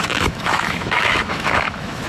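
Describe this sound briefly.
Plastic lure boxes being picked up off a car's boot lid and packed away.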